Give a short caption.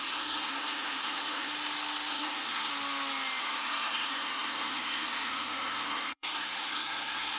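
Black & Decker corded drill running steadily with a foam polishing pad, polishing an epoxy resin piece with abrasive paste. The motor's pitch sags several times and recovers as the piece is pressed against the pad.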